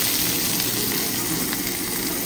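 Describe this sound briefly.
Two salted mackerel sizzling as they fry in hot oil in a pan.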